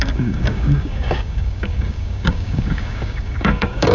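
Handling noises of a crappie in a landing net on a boat floor: scattered knocks and rattles as the fish is reached for, with two louder knocks near the end as it is grabbed. A low steady rumble runs underneath.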